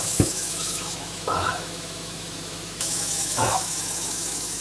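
Water running from a kitchen tap into a stainless steel sink, a steady rushing stream that turns quieter for about two seconds in the middle.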